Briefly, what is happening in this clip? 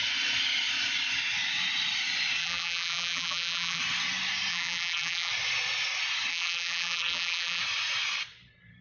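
Steady hiss of a pressurised spray washing down an engine bay.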